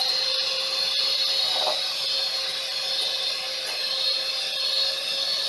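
Electric hand mixer running steadily at speed, its beaters whipping soft butter in a plastic bowl, with a constant motor whine.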